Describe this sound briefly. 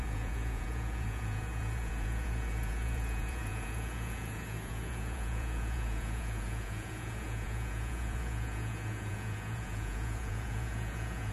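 Diesel engines of a Cat AP655D tracked asphalt paver and a tipped dump truck running steadily under load, a loud, deep low rumble.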